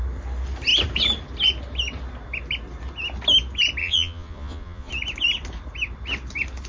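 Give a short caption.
Ducklings peeping.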